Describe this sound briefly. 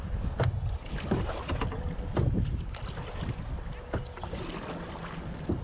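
A kayak paddled on a river: water splashing and lapping at the hull.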